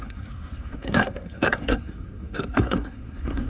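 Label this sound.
snail shells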